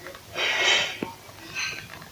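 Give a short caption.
Ringneck parakeet's beak clicking and tapping on a small plastic case: faint, irregular sharp clicks.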